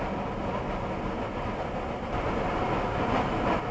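Engine idling with a steady low rumble and a faint constant whine, heard from inside a car.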